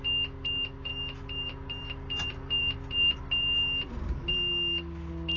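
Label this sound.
warning beeper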